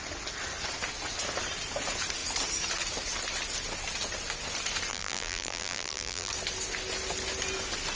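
Rainwater dripping and pattering in scattered drops onto wet leaves and ground after heavy rain, over a soft steady hiss. A faint steady tone joins in during the last couple of seconds.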